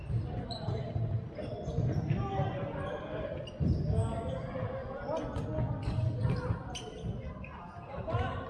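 A futsal ball is kicked and bounces on a wooden indoor court, with scattered sharp knocks, the strongest about three and a half seconds in. Players call out to each other, and everything echoes in a large sports hall.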